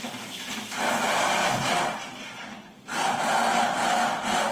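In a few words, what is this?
blender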